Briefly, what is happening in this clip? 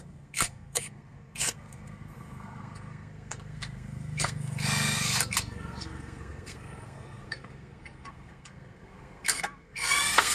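Impact gun (air gun) undoing the drive-shaft bolt in a Skoda front wheel hub, running in a few short loud bursts over a steady low hum.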